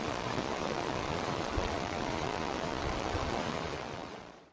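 Fast mountain river rushing over rocks in a steady whitewater rush, fading out near the end.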